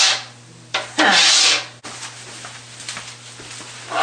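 Plastic discs of a Giffin Grip on a pottery wheel head rubbing as the top disc is turned by hand: three scraping swishes, the longest about a second in and another near the end.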